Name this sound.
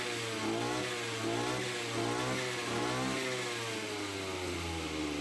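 brush cutter engine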